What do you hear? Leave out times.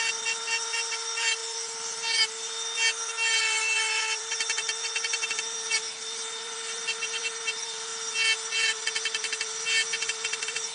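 Handheld electric rotary engraving tool running with a steady high motor whine, its burr ticking and scratching rapidly as it cuts lines into the surface.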